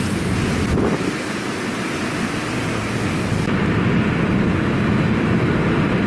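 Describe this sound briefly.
Outdoor ambience: steady wind noise and distant traffic, its tone changing abruptly several times.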